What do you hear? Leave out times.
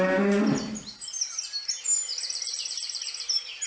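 Birds singing and chirping throughout.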